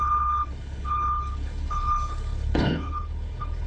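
Vehicle backup alarm beeping, three steady beeps about a second apart and then weaker ones, over the low steady rumble of an idling truck engine. A brief louder burst of noise comes about three seconds in.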